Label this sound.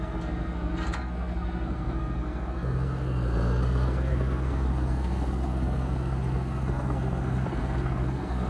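diesel engine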